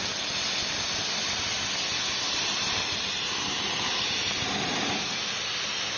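Steady rush of forced air from a blower pipe aimed into a burning charcoal grill, fanning the coals to get them going.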